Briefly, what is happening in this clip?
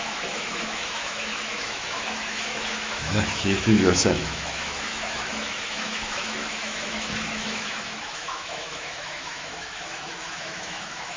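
Water running steadily inside a cave, an even, unbroken rush.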